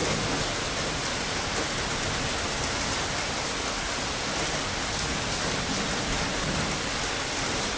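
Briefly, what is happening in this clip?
Steady rain falling as an even hiss.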